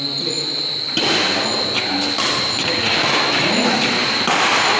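Badminton rally: sharp racket-on-shuttlecock hits about a second in, twice more around two to two and a half seconds, and a louder, harder hit about four and a half seconds in. Quiet background chatter and a steady high whine run underneath.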